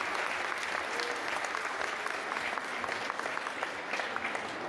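Audience applauding: many people clapping at once in a dense, even patter.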